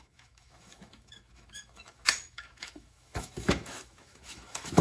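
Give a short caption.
A new HEI distributor being handled and its cap taken off: scattered clicks, taps and scrapes of plastic and metal.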